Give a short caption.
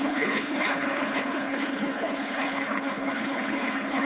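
A steady motor hum under a noisy background of voices.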